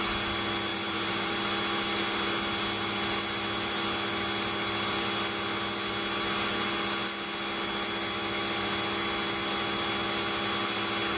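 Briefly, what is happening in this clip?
Pressure washer running steadily, its wand spraying a jet of water onto concrete.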